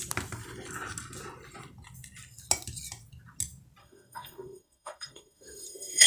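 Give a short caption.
Small stainless steel cups clicking and scraping as they are handled, with a blade scraping around the inside of a cup to loosen a steamed rice-flour cake.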